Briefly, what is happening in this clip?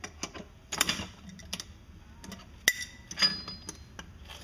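Irregular metal clicks and clinks from an adjustable wrench working the nut of a bearing puller as it draws the old gimbal bearing out of a MerCruiser Bravo gimbal housing.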